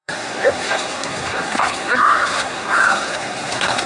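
A dog giving two short, high-pitched yelps about two and three seconds in, over steady outdoor background noise with a few sharp clicks.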